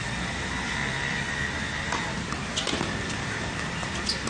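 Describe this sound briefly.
Steady background rumble of traffic with indistinct distant voices, broken by a few isolated sharp knocks, typical of a tennis ball being struck or bounced on court.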